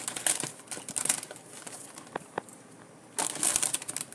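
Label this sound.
crinkling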